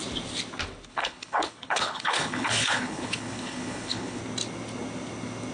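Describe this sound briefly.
Thin plastic film crackling and clicking as it is handled and pressed down over piped white chocolate dots, flattening them into discs.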